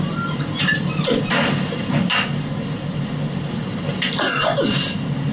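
A young woman coughing in bouts after gulping neat spirit from the bottle. There are short bursts about a second in and again near two and a half seconds, then a longer, falling cough about four seconds in.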